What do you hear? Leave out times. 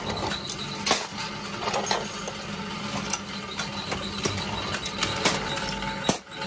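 Iron key blanks clinking and clattering against each other in irregular sharp clicks, over the steady hum of workshop machinery.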